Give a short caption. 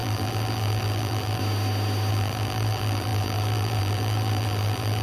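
Metcal HCT2-120 hot air pencil blowing hot air at 3.5 litres per minute, reflowing solder paste on surface-mount capacitor pads: a steady, even hiss of airflow over a low, steady hum.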